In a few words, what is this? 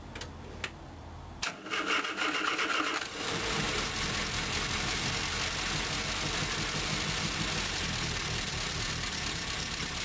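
car engine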